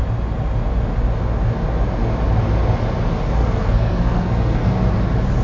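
Steady low rumble of background noise, with no distinct events.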